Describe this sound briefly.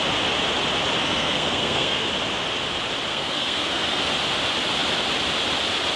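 Mountain stream rushing steadily.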